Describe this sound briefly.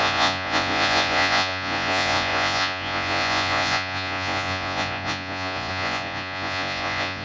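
Freight train of white tank wagons rolling away, its wheels clattering over the rail joints. The rumble and clatter fade steadily as the rear brake van recedes down the line.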